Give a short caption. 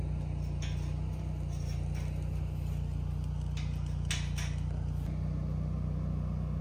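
Engine-driven welder-generator running steadily, a constant engine hum, with a few light metallic clinks of steel pipe fence parts being handled.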